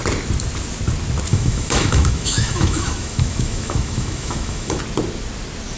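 Boots of marching cadets knocking on a wooden hall floor, a few separate steps with hall echo, the loudest about one and a half seconds in, over a steady low rumble.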